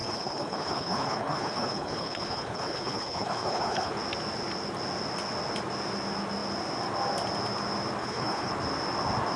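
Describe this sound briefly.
Crickets chirping.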